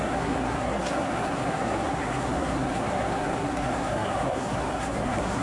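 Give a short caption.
Steady in-flight cabin noise of a Boeing 767 airliner, with indistinct voices under it.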